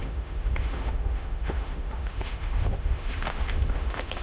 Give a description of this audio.
Bestensee, Saturday summer evening, walking around Thälmannstr, (Sony PCM D50, Primo EM172)